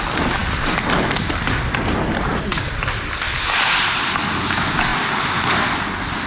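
Ice hockey skates scraping and carving on the ice, with the stick blade clacking sharply against the puck several times, over a constant rush and rumble of wind on a camera carried at skating speed.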